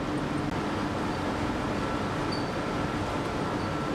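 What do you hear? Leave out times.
Tea-factory sorting machines with vibrating sieve trays running with a steady, unbroken mechanical din and a steady hum.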